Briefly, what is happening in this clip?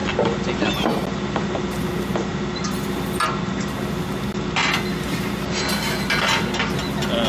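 Dieselcraft FPS-PW fuel-tank washing and filter system running with a steady pump hum, circulating through both its bag filter and its cartridge filter. Scattered metallic clinks and taps sound over the hum.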